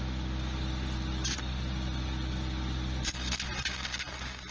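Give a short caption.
An engine running steadily with a low hum.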